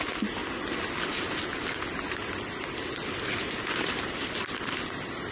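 Footsteps crunching through dry leaf litter and twigs, with irregular snaps and crackles. The loudest is a cluster a little under four and a half seconds in.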